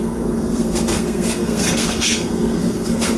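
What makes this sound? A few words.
knife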